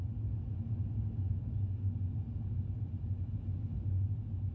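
Steady low rumble of a moving road vehicle's engine and tyres, heard from the vehicle while it is being driven.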